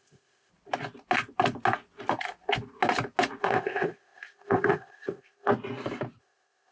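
A series of about a dozen sharp, irregular knocks and thunks over some five seconds, ending in a short scraping rustle.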